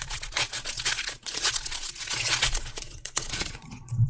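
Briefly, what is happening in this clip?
Foil wrapper of a Panini Select trading-card pack being torn open and crinkled in the hands.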